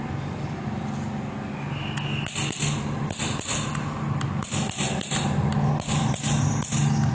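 Handling noise from a plastic stun gun turned over in a gloved hand. From about two seconds in there are irregular sharp plastic clicks, about a dozen over five seconds, mixed with short rustles of the glove on the casing.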